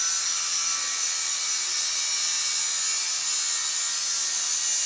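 Makita angle grinder with an abrasive cut-off disc cutting through a steel pipe, a steady high grinding whine with hiss.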